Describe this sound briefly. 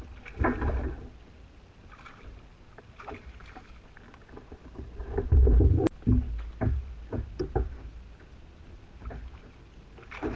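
Knocks and bumps against a fishing kayak and water splashing as a hooked fish is fought and netted.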